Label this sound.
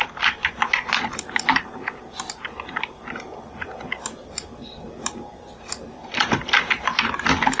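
computer keyboard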